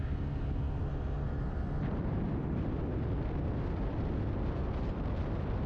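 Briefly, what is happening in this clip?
Scooter engine running under way, its pitch rising and falling with the throttle, under heavy wind rumble on the microphone.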